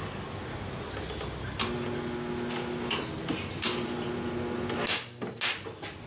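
Homemade spot welder built from a microwave-oven transformer, switched on twice while welding thin wire: each time a click and then a steady transformer hum, first for about a second and a half, then for just over a second. It ends with a sharp, loud click.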